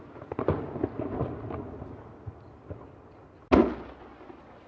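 Aerial firework shells bursting: a scatter of sharp bangs and crackles in the first two seconds, then one loud boom a little under four seconds in that echoes as it dies away.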